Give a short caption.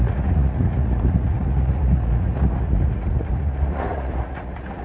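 Ford F-250 pickup's engine running steadily under load while it pushes snow with a V-plow.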